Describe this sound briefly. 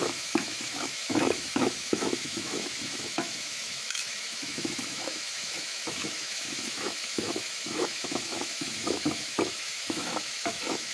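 Chopped onion frying in hot fat in a metal pan: a steady sizzle with frequent clicks and scrapes of a wooden spoon stirring.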